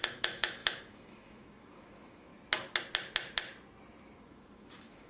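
Small hard parts clicking and knocking together in the hands: two quick runs of sharp, bright clicks, about five a second, one at the start and one about three seconds in.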